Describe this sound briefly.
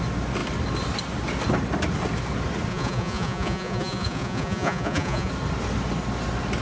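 Industrial pallet-conveyor machine running: a steady mechanical din with frequent irregular metallic clicks and clanks.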